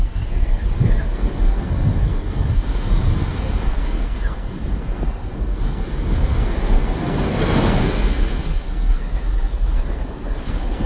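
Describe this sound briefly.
Ocean surf breaking and washing up the beach.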